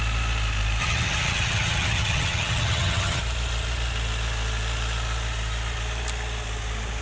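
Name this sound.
motorcycle engine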